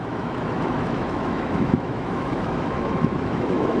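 Steady vehicle noise, a continuous rumble and hiss with a faint thin high whine held from about a second in.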